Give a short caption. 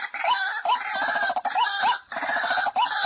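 White-breasted waterhen calling.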